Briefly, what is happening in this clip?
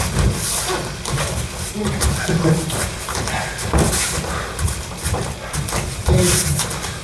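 Light bare-knuckle sparring: bare feet stepping and shuffling on foam mats, and strikes landing on the body, as irregular thuds and slaps.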